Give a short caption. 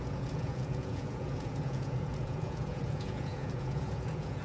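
Thick wagyu steak searing on a teppanyaki griddle: its fat sizzles and crackles steadily around the meat, over a steady low hum.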